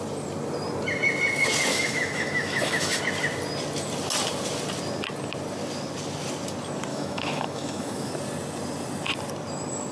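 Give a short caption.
Garden ambience over a low steady hum.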